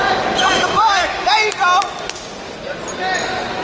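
Short shouts from coaches and spectators during a wrestling match, with three or four sharp knocks or slaps about halfway through, then quieter.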